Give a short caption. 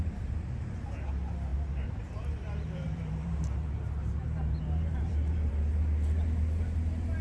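A steady, loud low rumble, with people talking faintly in the background.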